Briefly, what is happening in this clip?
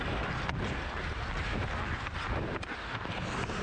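Ice skate blades scraping and gliding on the ice, with wind rushing over a head-mounted camera microphone, and a few sharp clicks of a hockey stick handling the puck.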